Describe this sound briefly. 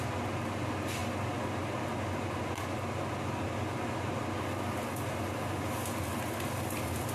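Rice being stirred and tossed in a frying pan with a spatula: a few light clicks and taps of the spatula on the pan over a steady low hum and hiss.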